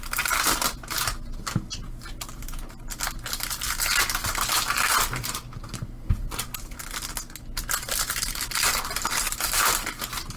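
Trading card pack wrappers being torn open and crinkled by hand, with cards shuffled in between: irregular rustling and tearing.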